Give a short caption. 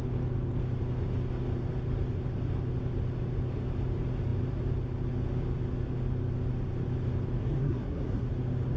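Mercedes diesel van heard from inside the cabin at high motorway speed: a steady, loud drone of engine hum with tyre and wind noise, holding an even pitch with no revving or gear changes.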